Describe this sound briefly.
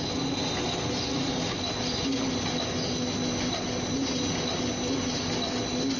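A two-side-seal plastic bag making machine running: a steady mechanical hum with a steady high whine over it.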